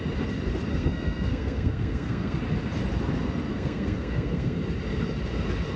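Amtrak bilevel passenger cars rolling past on the rails, a steady rumble of steel wheels on track that holds even throughout.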